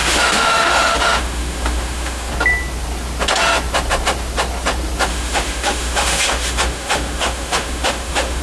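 Epson L6270 EcoTank inkjet printer printing a test page. First comes about a second of motor noise with a steady whine, then a short high beep. From about three and a half seconds in there is an even run of short, rapid mechanical strokes, several a second.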